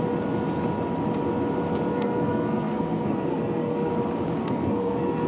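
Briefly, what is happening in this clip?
Airbus A320 cabin noise on final approach with flaps extended: a steady rush of engine and airflow noise under a constant droning hum.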